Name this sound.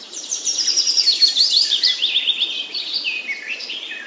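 bird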